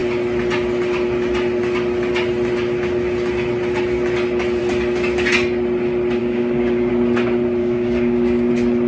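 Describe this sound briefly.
Electric treadmill running at a steady speed: an even motor hum with light ticking from the moving belt.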